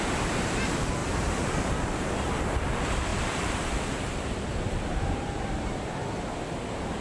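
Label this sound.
ocean surf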